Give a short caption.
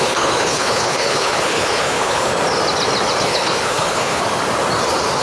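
Outdoor countryside ambience.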